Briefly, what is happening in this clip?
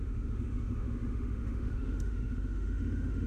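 Honda CRF1000L Africa Twin's parallel-twin engine running under way, held at fairly high revs in Sport 3 mode.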